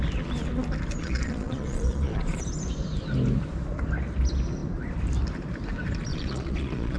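Stray cats eating, chewing and crunching dry kibble, with small scattered clicks. Birds chirp in the background, and there is a brief low sound about three seconds in.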